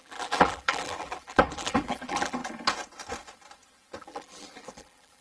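Irregular knocks, clicks and rustling from handling and moving about, dying away about three and a half seconds in.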